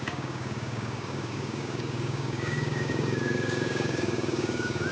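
A motor vehicle engine running steadily off-screen, getting louder toward the middle. Faint high whistle-like notes join from about halfway in.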